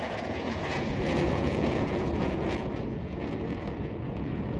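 A twin-engine F/A-18 Hornet fighter jet's engines roaring as it flies overhead. The roar swells about one and a half seconds in, then slowly eases.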